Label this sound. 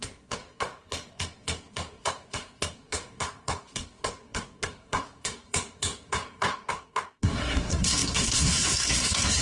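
meat slapping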